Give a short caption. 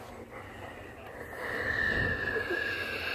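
A person making a jet-engine noise with the mouth.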